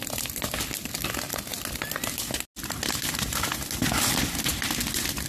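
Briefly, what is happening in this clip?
Dry grass burning.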